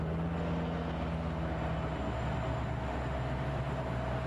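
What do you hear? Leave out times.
Metra diesel locomotive 512 running as it pushes a commuter train slowly along, its engine drone shifting in pitch.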